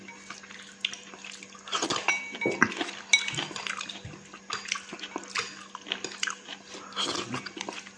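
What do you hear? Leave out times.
Someone eating noodles: chewing, with wooden chopsticks tapping against the bowl, heard as scattered short clicks and knocks over a steady low hum.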